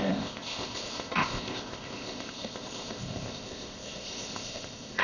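Three sharp knocks, spaced a few seconds apart: a metal muddler pounding tablets to powder in a small steel bowl.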